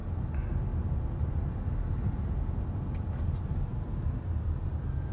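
Steady low rumble of a car in motion, heard from inside the cabin.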